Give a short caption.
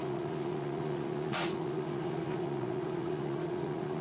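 Steady electric hum of a trolleybus standing at a stop, heard from inside.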